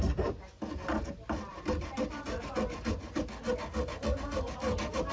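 A water pipe end being sanded by hand before it is connected, with quick back-and-forth rubbing strokes, about four a second.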